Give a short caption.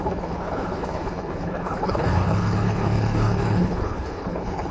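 Scooter engine running as the scooter rolls slowly along the street.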